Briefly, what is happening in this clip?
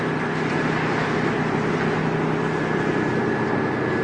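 Electric drum wood chipper running with a steady hum.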